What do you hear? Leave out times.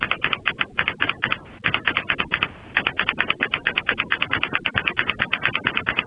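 Typing on a computer keyboard.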